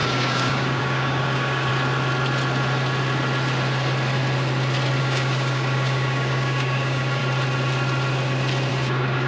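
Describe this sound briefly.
TYM 574 tractor's diesel engine running steadily under load, driving a PTO flail mower that whirs as it chews through brush and dead grass.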